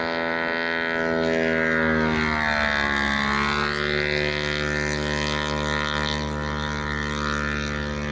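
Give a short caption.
Light single-engine propeller plane flying low passes.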